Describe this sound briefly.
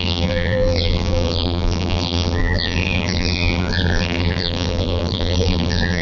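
Birds chirping.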